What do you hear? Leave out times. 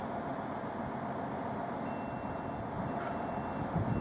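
Class 175 diesel multiple unit rolling slowly along the platform and coming to a stand, its diesel engines humming steadily.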